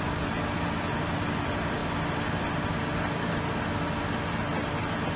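Ultrasonic cleaning tank with flowing water running: a steady machine hum made of several low tones over an even hiss.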